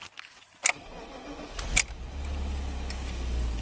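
BMW 324d's M21 inline-six diesel engine being started: a click a little under a second in, a second click about two seconds in as it catches, then a steady low idle.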